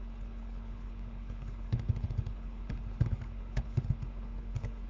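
Computer keyboard typing: a quick run of key clicks starting about two seconds in and lasting about three seconds, over a steady low electrical hum.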